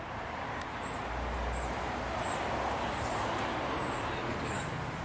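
A road vehicle driving past: tyre and engine noise swelling to a peak about halfway through, then easing off.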